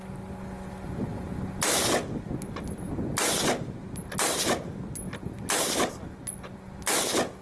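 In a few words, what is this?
gunshot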